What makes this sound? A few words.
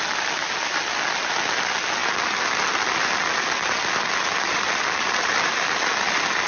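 rain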